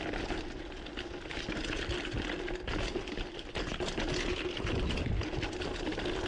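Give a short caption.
Mountain bike being ridden over a wet, slippery trail: tyres on the ground and the bike rattling over bumps, with a steady buzz underneath.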